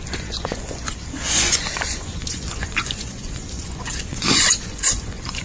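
A person eating rice mixed with goat leg soup by hand: soft mixing of wet rice and mouth sounds, with a few short, louder slurping smacks about four and four and a half seconds in.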